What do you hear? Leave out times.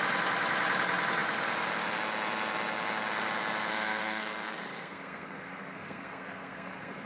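Engine of a Lollini 500 mobile scrap metal baler shear running steadily.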